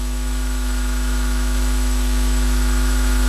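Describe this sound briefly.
Steady low electrical hum with a faint hiss, a set of unchanging tones that slowly grows louder during the pause in speech.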